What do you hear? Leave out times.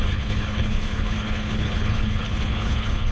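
Motorcycle engine running while the bike is ridden at low speed, over road and wind noise.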